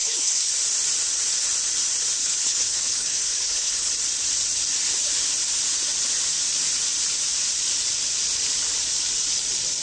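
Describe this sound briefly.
Masala-coated fish pieces dropped into hot oil in an aluminium kadai.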